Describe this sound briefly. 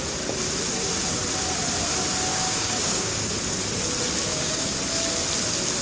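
Steady rushing hiss of many fountain water jets spraying up and splashing back onto the river's surface.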